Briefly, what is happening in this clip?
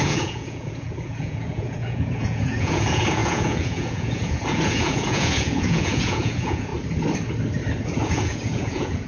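Route bus engine and road noise heard from inside the moving bus, the loudness rising and falling as the bus accelerates and eases off.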